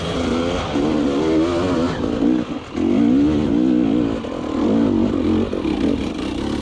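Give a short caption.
Enduro dirt bike engine being ridden hard up a rocky trail.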